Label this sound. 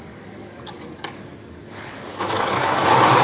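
sewing machine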